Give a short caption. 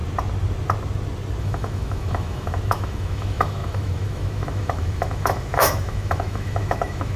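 Fingers pressing cooked rice into a glass jar: scattered light clicks and taps against the glass.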